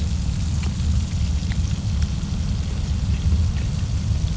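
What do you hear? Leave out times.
Hot cooking oil sizzling steadily with a few faint crackles, over a steady low rumble.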